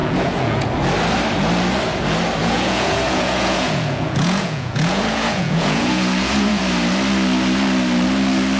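Off-road buggy engine revving hard on a dirt hill climb. The revs swing up and down with repeated throttle blips, then hold at a steady high pitch from about six and a half seconds in.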